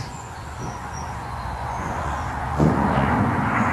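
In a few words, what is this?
thuds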